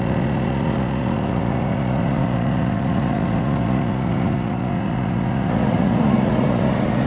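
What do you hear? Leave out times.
Daedong hydraulic vibratory pile driver on an excavator running: a loud, steady mechanical drone with several held pitches as it vibrates steel piles into the ground.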